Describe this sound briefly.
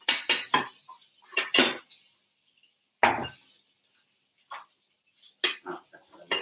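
Kitchen crockery and cutlery clattering: a string of irregular sharp clinks and knocks with short quiet gaps between them.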